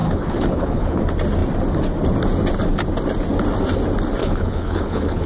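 A vehicle driving slowly over a rough, rocky track, heard from inside the cab: a steady low engine and road rumble with scattered knocks and rattles from the body and suspension as it bounces over stones.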